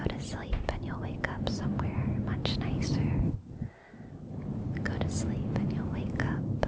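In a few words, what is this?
ASMR sounds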